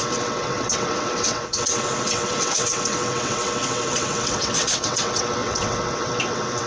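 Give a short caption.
Close-miked wet mouth sounds of a woman sucking and eating a lemon slice: scattered small smacks, clicks and squelches. A faint steady hum runs underneath.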